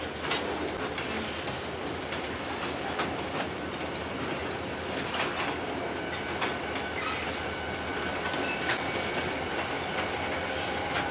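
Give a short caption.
Loaded tank cars rolling slowly past, wheels clicking and clacking over rail joints with some wheel squeal.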